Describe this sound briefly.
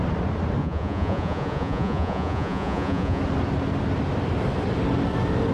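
Street traffic noise with wind rumbling on the microphone.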